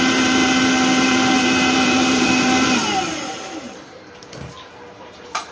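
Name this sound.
mixer grinder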